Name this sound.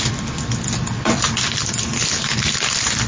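plastic bag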